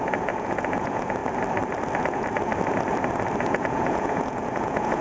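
Inside the cab of a 1987 Ford Ranger with the 2.9 L Cologne V6, driving along: steady engine and road noise.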